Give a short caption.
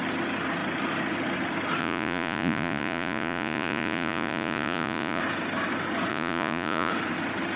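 A distant engine idling steadily as a low, even drone.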